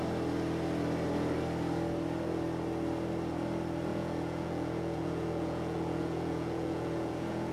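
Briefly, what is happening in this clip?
Motorboat engine running steadily while the boat is under way, an even drone with no change in pitch, heard from on board.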